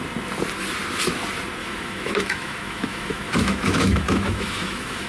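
Plastic and metal front cover panel of a Hitachi ZW40 wheel loader being handled and pushed shut: a few sharp clicks, then a cluster of knocks and a heavy thump about three and a half seconds in.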